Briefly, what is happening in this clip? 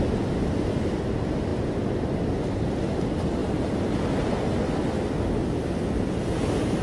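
Ocean surf breaking and washing onto a shore: a steady, low rush of waves, with a higher hiss swelling now and then.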